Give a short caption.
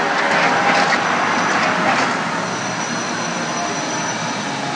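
Industrial plastics-processing machinery running.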